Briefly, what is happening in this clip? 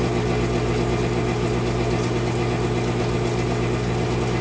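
GE Spacemaker WSLS1100 washing machine running with a steady hum.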